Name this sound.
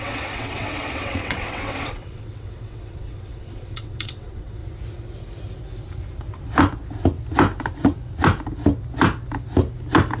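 gear motor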